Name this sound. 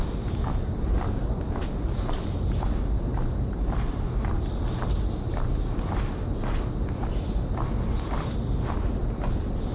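footsteps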